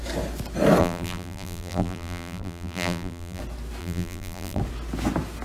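Gloved hands kneading sticky pizza dough: soft, irregular sticky rubbing sounds as the dough clings to the gloves, a little louder about half a second in. The stickiness is the sign that the dough is still wet and needs a little more flour.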